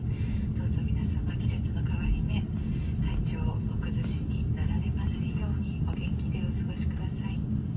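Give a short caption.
Jet airliner cabin noise while taxiing after landing: a steady low rumble of the engines and cabin air.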